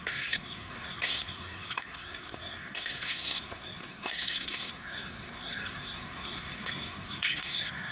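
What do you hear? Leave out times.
A steel spoon mixing cooked lemon rice in a stainless steel pot.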